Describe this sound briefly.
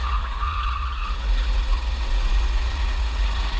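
Racing kart engine running hard, heard from the kart itself, its pitch dipping and climbing again a few times as the kart works through corners, over a steady low rumble.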